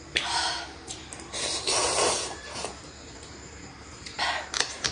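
Instant cup noodles being slurped from chopsticks in three hissy slurps. The longest and loudest comes about two seconds in.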